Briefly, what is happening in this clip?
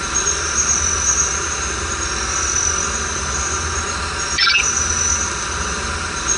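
Night-time insect ambience like chirping crickets.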